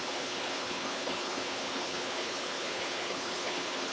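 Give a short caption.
Steady rushing airflow noise in the cabin of a Beechcraft Duchess light twin in a steep, fast idle-power descent with the landing gear down.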